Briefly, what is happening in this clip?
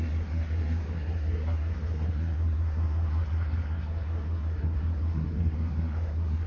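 Amtrak passenger train idling at the platform: a steady low engine hum that does not change.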